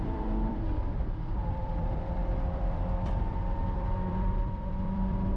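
Car engine running hard, heard from inside the cabin, its note climbing slowly and steadily over a constant low rumble of road and wind noise.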